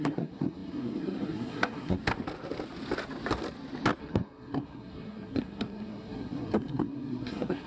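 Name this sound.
skateboard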